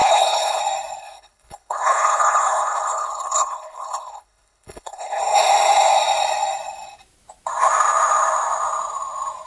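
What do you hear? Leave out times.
Funko Pop! Darth Vader Light & Sound figure playing Darth Vader's mechanical respirator breathing through its built-in speaker.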